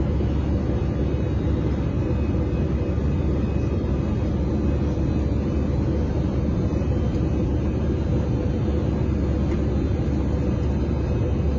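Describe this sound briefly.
Steady low rumble of an Airbus A320's jet engines and rushing air, heard inside the passenger cabin during the climb after takeoff, with a faint steady hum over it.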